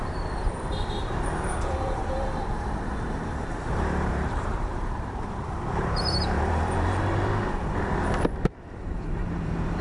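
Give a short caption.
Motorcycle engine heard from the rider's seat while riding, its pitch rising and falling again and again as it revs up and eases off, over a steady rush of wind noise.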